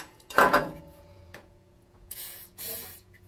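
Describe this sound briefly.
Scattered clicks and taps of hand work at a drill press.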